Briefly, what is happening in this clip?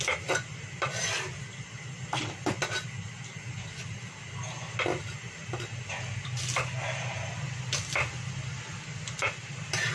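Cleaver chopping green beans on a thick wooden chopping board.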